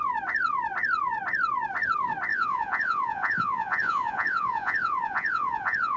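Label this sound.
car alarm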